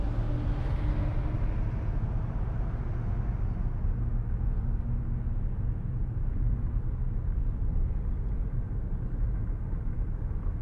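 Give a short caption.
Steady road and engine rumble heard from inside a moving car.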